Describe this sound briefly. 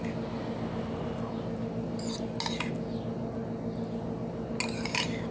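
Metal spoon clinking and scraping against a ceramic bowl while crumbled ground beef is spooned out: about ten short, irregular clinks over a steady low hum.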